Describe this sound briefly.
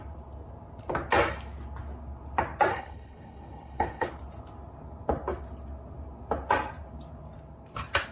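Metal bench scraper chopping down through a rolled dough log and knocking on the countertop.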